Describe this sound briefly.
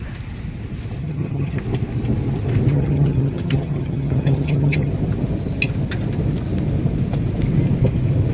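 Wind buffeting the microphone with a steady low rumble, with scattered light clicks and taps from a metal tent pole being handled.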